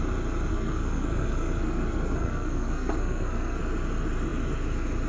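Lampworking glass torch burning with a steady rushing hiss, over a constant low hum.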